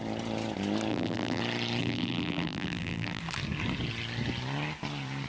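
Rally car engine revving hard as the car accelerates past on a dirt stage. The pitch climbs through one gear to its loudest, breaks off with a sharp crack about three seconds in, then climbs again through the next gear and fades as the car goes away.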